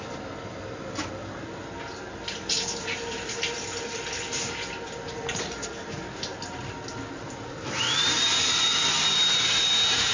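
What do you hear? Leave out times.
M7 electric railcar running steadily underneath.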